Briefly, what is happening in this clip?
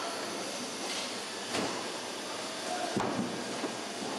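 Truck assembly hall noise.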